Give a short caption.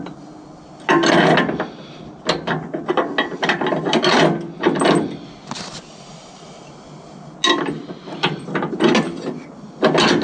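Hand tools working the steel bolts and brackets of a sawmill head: short spurts of ratchet-like clicking and metal clinks, with quiet pauses between them.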